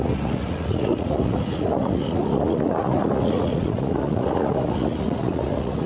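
Steady wind rush over the microphone mixed with the engine and road noise of a motorcycle riding along a road.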